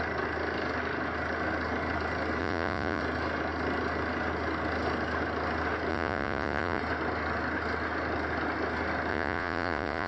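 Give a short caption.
Truck-mounted borewell drilling rig running while drilling, making a loud, steady noise of engine and compressor with a hiss of compressed air blowing rock dust up out of the borehole.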